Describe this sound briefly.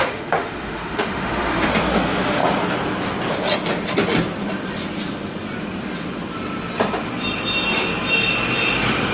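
A cleaver chopping vegetables on a plastic cutting board.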